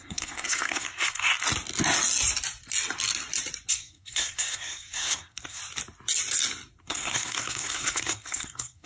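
Plastic wrapper of a Donruss basketball card pack crinkling and tearing as it is worked open, in irregular bursts with short gaps.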